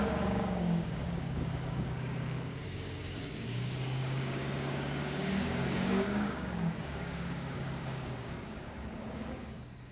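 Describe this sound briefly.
Built 6.0 Powerstroke V8 turbodiesel with a 10-blade KC turbo accelerating hard under load, its high turbo whistle rising and falling over the engine. Later a pass-by.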